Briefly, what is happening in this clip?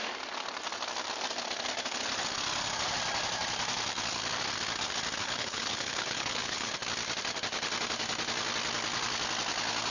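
Top Fuel dragster's supercharged nitromethane V8 running, a loud, rapid crackling rattle of firing pulses.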